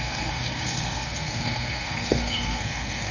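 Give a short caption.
Steady hiss.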